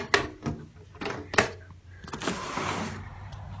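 A window being opened: a few sharp clicks and knocks, then a scraping slide lasting under a second about halfway through.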